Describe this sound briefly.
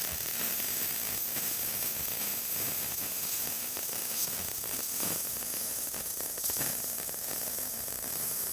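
MIG welding arc on solid (hard) wire, laying the root pass on a 5-inch steel pipe: a steady hiss that starts suddenly with the arc strike.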